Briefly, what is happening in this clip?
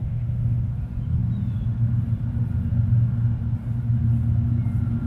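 Steady engine hum of lawn mowers, a low drone with several pitched notes.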